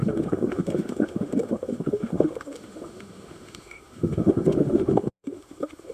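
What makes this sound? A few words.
waves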